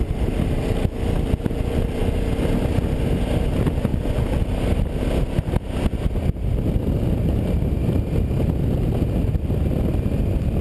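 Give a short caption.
KTM 990 motorcycle cruising at steady road speed, its engine running under a continuous rush of wind over the helmet-mounted microphone.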